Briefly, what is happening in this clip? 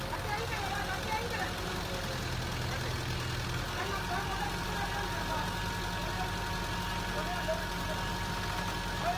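Flatbed tow truck's engine running steadily at idle while the car sits on the tilted bed.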